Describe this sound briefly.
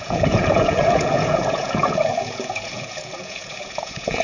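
A scuba diver's regulator breathing underwater.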